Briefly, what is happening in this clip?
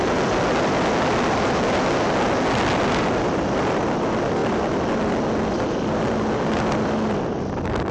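Loud wind rush on the microphone of a phone riding aboard a flying RC model airplane, over the steady hum of the plane's motor and propeller.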